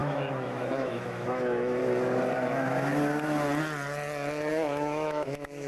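Rally car engine revving hard as the car accelerates past and away, its pitch climbing and falling back a few times as it changes gear. A few sharp clicks near the end.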